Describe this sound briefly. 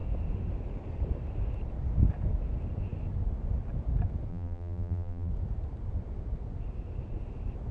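Wind buffeting the microphone in flight under a tandem paraglider: a steady low rumble that swells and eases with the gusts. A faint high tone comes and goes several times.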